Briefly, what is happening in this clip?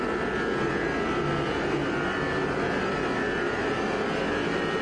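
A machine running steadily, giving an even drone with a faint, steady whine in it.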